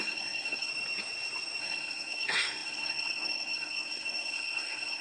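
Steady high-pitched insect drone, held on two level pitches, with one short sharp crackle about two and a half seconds in.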